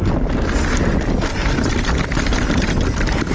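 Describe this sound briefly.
Mountain bike riding over a rocky dirt trail: tyres crunching over dirt and stones and the bike rattling with constant small knocks, under a heavy rumble of wind on the microphone.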